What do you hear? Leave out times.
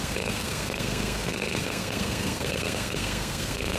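Domestic cat purring steadily and contentedly.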